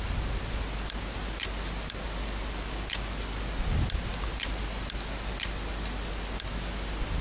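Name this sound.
computer mouse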